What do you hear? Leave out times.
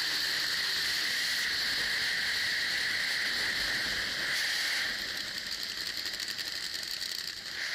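Top Fuel nitro drag motorcycle engine running hard under throttle, loud and high-pitched.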